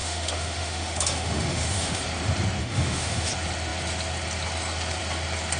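Food sizzling on a griddle over an induction cooktop, with a few light clicks, over a steady low hum.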